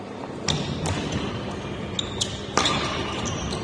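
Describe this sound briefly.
Badminton rally on an indoor court: sharp racket strikes on the shuttlecock and footfalls.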